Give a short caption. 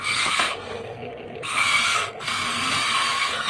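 Huina 1593 remote-control excavator's small electric motors and gears whirring in repeated bursts as the boom and bucket move, over a steady hum.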